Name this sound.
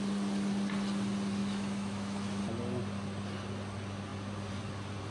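machine hum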